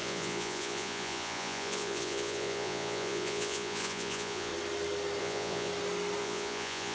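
Riccar bagged upright vacuum cleaner running while being pushed over carpet, a steady motor whine and airflow hiss whose pitch wavers with each push. There is a stretch of crackling in the middle.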